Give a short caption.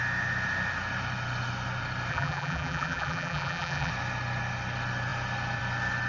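Case IH 2366 combine harvesting soybeans: the diesel engine and threshing machinery run steadily under load, a deep even drone with a steady high whine above it.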